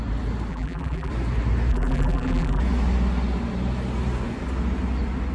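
Steady low rumble of outdoor background noise, such as distant road traffic, with a deep hum that dips briefly about two-thirds of the way through.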